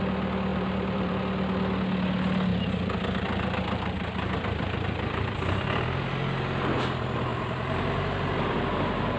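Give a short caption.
Logging truck's engine running steadily as the truck works along on its winch cable through deep mud.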